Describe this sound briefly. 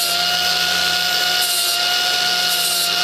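Angle grinder with a 60-grit flap wheel grinding fiberglass, beveling a shallow indentation around filled screw holes.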